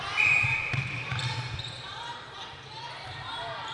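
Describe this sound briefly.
Netball match ambience in a large indoor sports hall: faint overlapping voices of players and spectators, with the ball and the players' feet on the wooden court floor.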